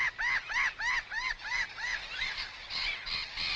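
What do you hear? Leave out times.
Birds calling, likely gulls.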